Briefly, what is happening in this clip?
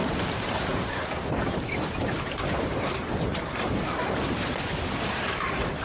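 Sailing catamaran under way: water splashing and rushing along the hulls, with wind blowing across the microphone.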